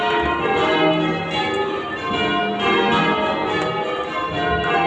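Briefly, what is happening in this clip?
Church bells being change-rung in a tower, heard from the ringing chamber below: a continuous, even run of overlapping bell strikes, one bell after another.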